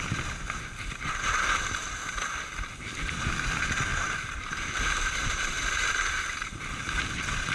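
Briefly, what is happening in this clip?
Skis scraping and carving over groomed snow.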